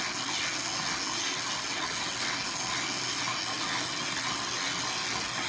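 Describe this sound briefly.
A toothbrush scrubbing teeth.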